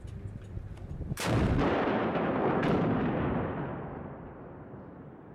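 Shoulder-fired anti-tank rocket launcher firing: one sharp blast, then a loud rushing noise that slowly dies away over about three seconds. A second sharp crack comes about a second and a half after the blast.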